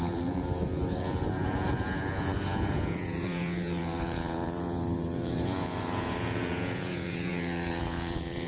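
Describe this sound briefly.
Several small 110 cc racing motorcycles lapping a dirt oval at high revs, their engines rising and falling in pitch as they brake into and power out of the turns.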